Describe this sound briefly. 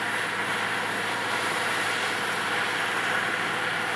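Caterpillar D8R crawler dozer's diesel engine running under load while pushing dirt.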